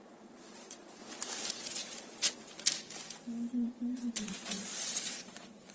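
Paper rustling and crinkling as a calligraphy copybook and practice paper are handled, with sharp crackles. About halfway in, a woman's voice starts humming a tune in short stepped notes.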